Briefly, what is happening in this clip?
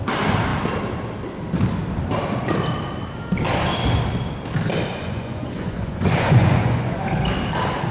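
Badminton rally.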